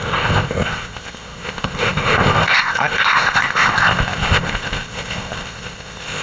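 Irregular rustling and scraping of clothing and brush rubbing close against a body-worn camera, with a few sharp clicks, loudest about halfway through.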